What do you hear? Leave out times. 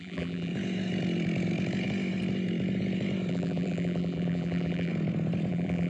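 Gasoline chainsaw running while cutting through a coconut palm trunk, a steady engine note for most of the time.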